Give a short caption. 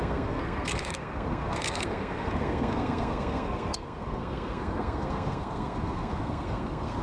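Steady low rumble of an intermodal freight train rolling along the tracks below.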